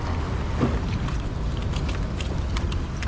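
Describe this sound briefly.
Wind buffeting the microphone, a steady rumbling noise.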